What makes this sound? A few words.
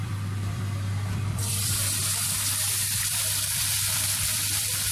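frying meat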